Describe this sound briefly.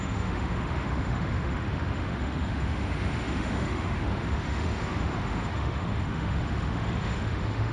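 Road traffic noise: a steady low rumble of car engines and tyres, with no single vehicle standing out.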